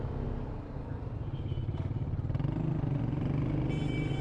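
A BMW G310GS's single-cylinder engine running at low speed in slow city traffic, getting louder from about halfway through. Near the end there is a brief high-pitched tone.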